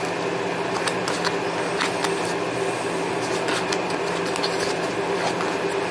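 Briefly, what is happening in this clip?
Playing cards handled in the hands, giving a few soft, sharp clicks and snaps.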